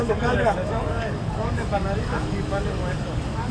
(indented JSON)
{
  "title": "x 56 y, C., Centro, Mérida, Yuc., Mexique - Merida - Pan de Muerto",
  "date": "2021-10-30 11:30:00",
  "description": "Merida - Mexique\nPour la \"fête des morts\" (Toussaint - 31 octobre)\nvente du \"pain de mort\" (brioche)",
  "latitude": "20.96",
  "longitude": "-89.62",
  "altitude": "13",
  "timezone": "America/Merida"
}